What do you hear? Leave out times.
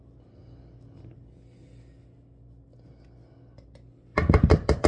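Parmesan grated on a hand-held microplane over a plastic bowl: soft rasping strokes.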